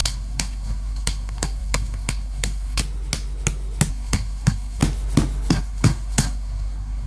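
A hard object struck over and over: sharp, evenly spaced knocks about three a second, growing louder until they stop suddenly about six and a half seconds in.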